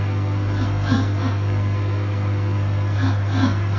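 Steady low hum of a running microwave oven. Small clusters of short, falling squeaks come about every two seconds over it.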